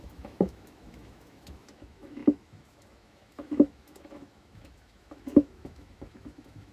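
Gear oil being pumped through a filler tube into a Toyota Hilux Surf differential: a few short wet squelches and pops as oil and air spurt through the pipe, the loudest about two, three and five seconds in, with the diff now near full.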